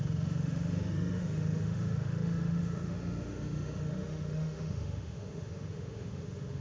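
A motor vehicle engine running steadily, its low hum fading out about four and a half seconds in.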